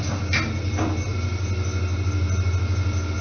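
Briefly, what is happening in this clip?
Toshiba traction lift car travelling, heard from inside the car: a steady low hum.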